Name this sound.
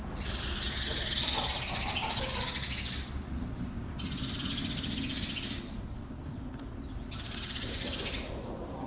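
chicken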